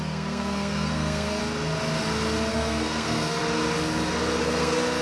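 Car engine pulling away and accelerating, with road noise that grows louder and a rushing swell near the end as traffic passes close by.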